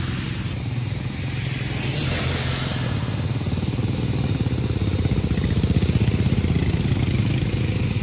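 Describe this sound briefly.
Bus engine running steadily with a low drone.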